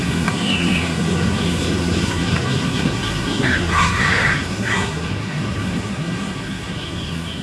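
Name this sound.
rooster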